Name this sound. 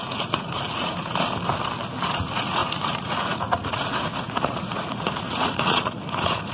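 plastic wrap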